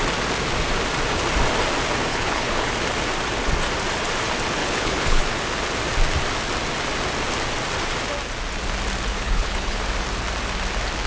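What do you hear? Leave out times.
Steady rain falling on forest trees.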